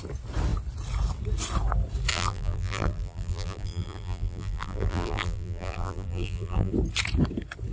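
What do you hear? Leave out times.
Dry leaf litter crunching and crackling in irregular clicks, over a steady low rumble.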